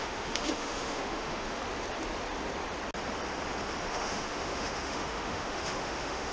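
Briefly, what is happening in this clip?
Fast, shallow river rapids rushing steadily over stones, heard close to the water.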